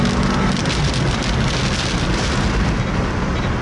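Strong storm wind and rain close to a tornado, a steady loud rushing noise over the microphone.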